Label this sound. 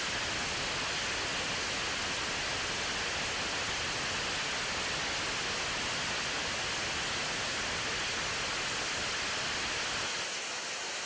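firework fountain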